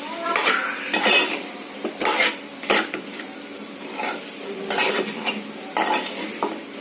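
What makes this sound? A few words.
stirring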